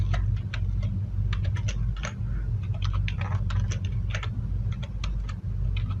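Computer keyboard typing: a run of irregular key clicks as a short name is typed, over a steady low hum.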